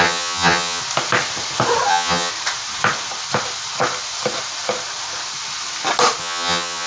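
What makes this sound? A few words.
knife chopping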